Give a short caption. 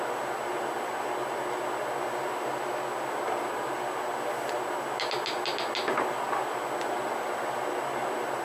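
Steady hiss of recording noise with a thin, high, steady whine.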